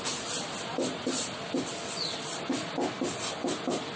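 Marker writing on a whiteboard: a run of short, faint, irregular squeaks and scratches as the felt tip forms letters.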